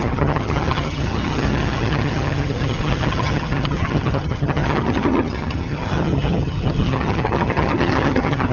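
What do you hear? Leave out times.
Wind buffeting the microphone and the tyres of a Yeti SB150 enduro mountain bike rolling fast over a dry dirt trail, with frequent small knocks and rattles from the bike over bumps.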